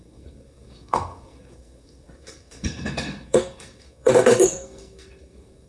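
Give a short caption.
Metal suturing instruments, a needle holder and forceps, clicking and clinking as they are handled during suturing, in several short clusters, some clinks ringing briefly.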